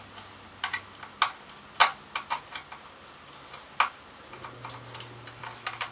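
Irregular sharp clicks and taps of a hand screwdriver on a screw as it is driven through a yo-yo into a wooden board.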